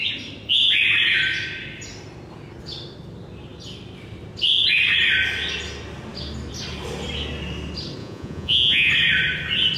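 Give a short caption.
Red-whiskered bulbul singing.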